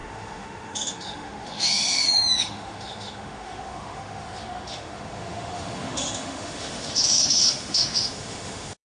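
Japanese white-eye calling in intense, excited bursts: a loud call about two seconds in, fainter calls scattered through, and a loud cluster near the end, where the sound cuts off abruptly. The uploader takes the calling for a bird that has just lost a fight with a paired male; fainter calls in this part come from the pair further off.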